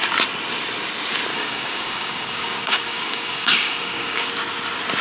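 A few isolated sharp clicks and snaps over a faint steady hiss, the loudest a little under three seconds in, with a short rustle near the end.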